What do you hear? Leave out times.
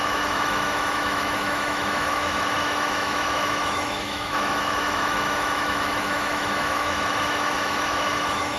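Heat gun running steadily, its fan blowing hot air with a constant whir and motor whine, while it reflows solder paste under small surface-mount resistors.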